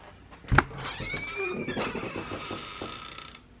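A door being unlatched and opened: a sharp clunk a little under a second in, then creaking and squeaking for a couple of seconds.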